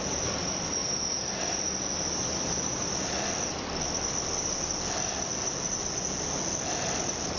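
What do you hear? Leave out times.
Motorized found-object sound sculpture, a small clamped motor with a coiled spring hanging to a paper cup, giving a steady high-pitched whine over a hiss.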